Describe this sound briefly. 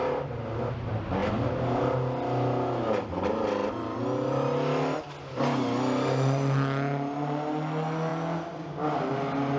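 Rally car engines revving hard and passing close by, the pitch climbing and dropping again and again as the cars accelerate through the gears and lift off.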